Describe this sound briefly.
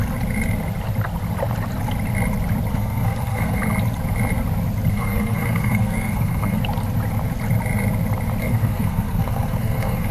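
Choppy lake water lapping and slapping against the plastic hull of a Feelfree Lure 11.5 fishing kayak, with wind rumbling on the microphone as a steady low noise.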